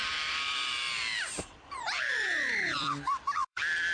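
High-pitched shrieks chopped together by abrupt edits: a long held shriek, then another with falling sliding tones beneath it, a sudden cut to silence, and a steady held shriek near the end.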